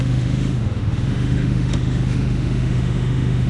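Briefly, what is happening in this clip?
A motor engine running steadily at an even speed, a low constant drone.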